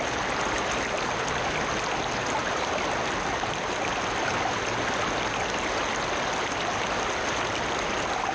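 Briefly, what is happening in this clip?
Shallow creek running over a stony bed close by: a steady, even rush and ripple of water.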